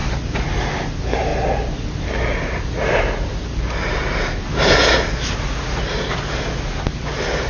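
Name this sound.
breathing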